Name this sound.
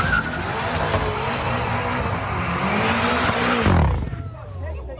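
car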